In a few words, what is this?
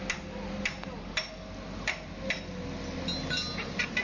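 truck crane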